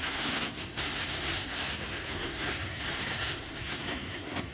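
Thin plastic bag rustling and crinkling as it is pulled open and unwrapped by gloved hands, with many sharp crackles, dying down near the end.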